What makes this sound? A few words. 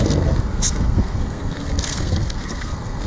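wind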